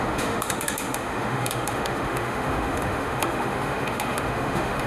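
A stirring rod clicking and scraping against the side of a glass measuring cup as hot liquid plastisol is stirred, a quick run of clicks about a second in and single clicks later, over a steady background rush of noise.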